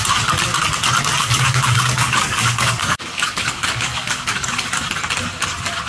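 A low, idling engine hum that pulses on and off, with rapid clicking of horseshoes on pavement. The sound drops out briefly a little past halfway.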